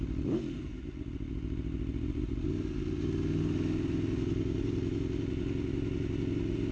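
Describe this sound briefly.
Aprilia Tuono V4 motorcycle's 65-degree V4 engine running at low speed, its pitch climbing as it pulls and falling away sharply a few times. There are a few short sharp sounds around the pitch drops.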